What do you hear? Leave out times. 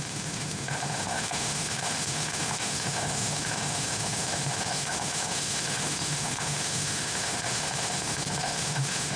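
Garlic, onion and fresh turmeric sizzling in hot oil in a pot, stirred with a wooden spatula that clicks and knocks against the pot now and then.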